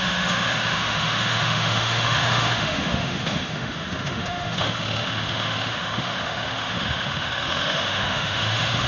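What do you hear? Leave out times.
Kubota tractor's diesel engine running under load while it pushes soil with a front dozer blade.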